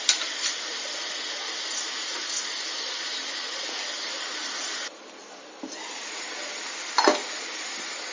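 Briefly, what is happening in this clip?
Cabbage and potatoes frying in a pan, a steady sizzle, with a spoon scraping and clinking against the pan as the food is stirred.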